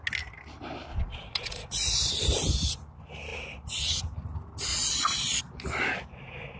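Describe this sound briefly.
Aerosol spray paint can hissing in six separate bursts.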